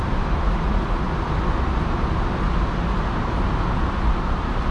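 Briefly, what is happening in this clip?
Steady low rumble of distant city traffic, with no single vehicle standing out.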